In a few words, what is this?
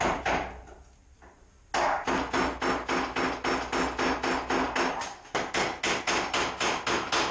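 hammer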